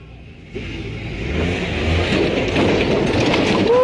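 Polaris Ranger side-by-side's engine revving as it climbs a rock ledge, growing steadily louder from about a second in, then the vehicle rolling over with clattering impacts and people shouting near the end.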